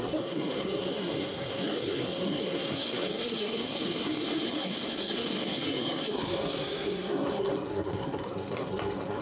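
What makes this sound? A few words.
power tool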